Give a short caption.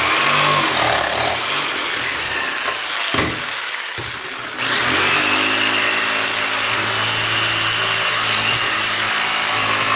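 Corded Ryobi jigsaw cutting through plywood, its motor pitch rising and falling as the cut goes on.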